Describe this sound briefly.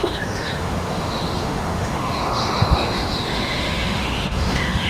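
Early-morning ambience: many small birds chirping and twittering over a steady low background hum.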